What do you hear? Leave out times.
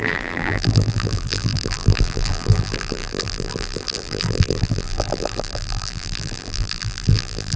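Water heard through a submerged camera: a steady muffled wash with a faint steady high tone.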